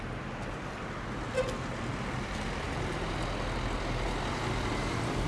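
Car driving along a road: a steady run of engine and road noise.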